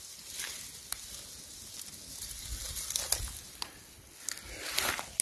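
Dry grass stalks rustling and crackling faintly as a hand parts them, with scattered light clicks and a soft swell of rustle in the second half.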